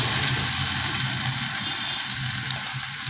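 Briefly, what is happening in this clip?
Medu vada batter deep-frying in hot oil in a pan.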